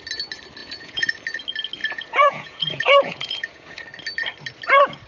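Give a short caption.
Beagles giving tongue while trailing a hare's scent.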